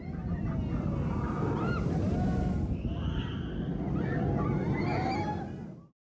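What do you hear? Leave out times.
Vekoma steel roller coaster train rumbling along its track as it passes close by.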